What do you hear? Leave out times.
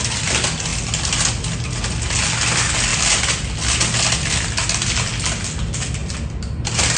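Baking parchment crinkling and rustling around a freshly baked loaf as it is lifted from a cast-iron Dutch oven and handled on a wooden board, with many short crisp crackles.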